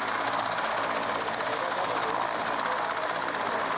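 Helicopter running close by, its rotor beating rapidly and steadily over a constant engine noise.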